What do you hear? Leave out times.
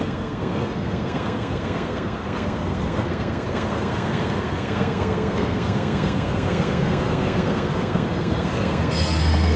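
Freight cars being shoved slowly around a curve, with a steady rolling rumble of steel wheels on rail.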